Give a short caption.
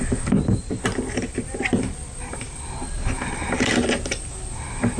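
Hard plastic and metal clicking and knocking as the pump-handle rod is worked into its mounting hole in the plastic base of a knapsack sprayer.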